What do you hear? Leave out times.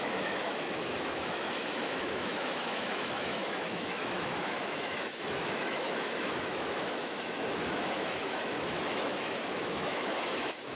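Intermodal freight train of containers and trailers passing close by: a steady loud rumble and rattle of wheels on the rails.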